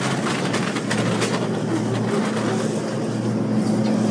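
Supermarket room tone: a steady low hum from the refrigerated display cases, with a second, higher hum note growing stronger about halfway through, and a couple of faint clicks.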